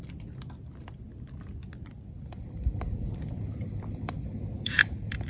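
Wood campfire crackling: scattered small ticks and snaps, with two louder sharp pops near the end, over a low rumble of wind on the microphone.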